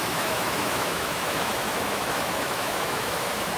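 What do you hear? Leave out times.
Small waterfalls pouring into a hot spring pool: a steady, even rush of splashing water.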